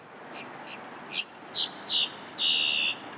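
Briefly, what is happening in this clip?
An animal calling outdoors.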